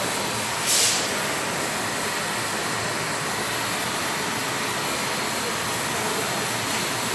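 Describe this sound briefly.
Automatic biscuit plant machinery running: a loud, steady mechanical drone from the moulding machine and dough-sheet conveyor.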